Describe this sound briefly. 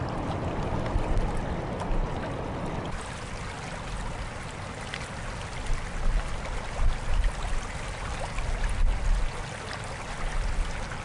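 River water rushing and gurgling steadily, with intermittent low rumbles.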